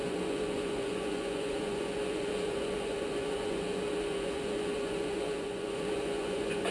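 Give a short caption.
Steady motor hum with a constant mid-pitched tone from a shop machine left running.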